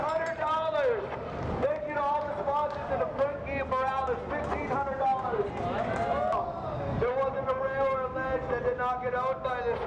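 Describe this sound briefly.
A man's voice amplified through a handheld megaphone, calling out in long drawn-out shouts, with crowd noise behind.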